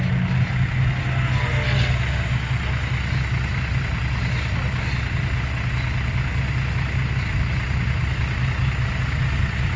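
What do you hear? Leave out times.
Diesel engine of a Kobelco SK200 excavator running steadily.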